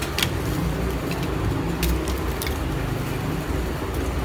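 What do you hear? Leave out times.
Hard pieces of roasted multani mitti (fuller's earth clay) clicking against each other as they are handled.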